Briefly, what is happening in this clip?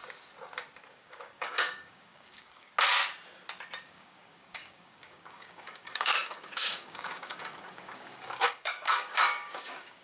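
Steel adjustable wrenches clinking, clanking and scraping against a wheel bolt and nut as they are tightened. The sharp metallic clicks come irregularly in clusters with pauses between, with a few louder clanks.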